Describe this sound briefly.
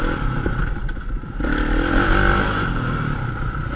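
Dirt bike engine revving up and down again and again while riding, with the bike rattling and clattering over rough ground.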